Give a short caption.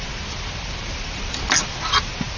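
Scattered sharp knocks and clinks of food preparation on a camp table: a knife cutting vegetables on a board and dishes being handled, with a low steady hiss between them.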